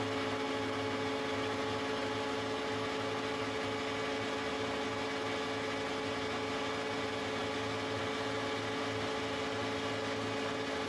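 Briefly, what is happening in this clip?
1972 Weiler Matador SV metal lathe starting up, its spindle running at a steady 2400 rpm with a steady hum and whine.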